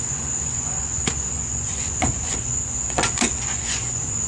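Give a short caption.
A steady, high-pitched chorus of insects, with a few short, sharp clicks scattered through it.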